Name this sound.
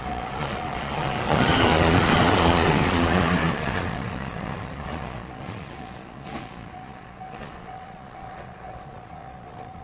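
train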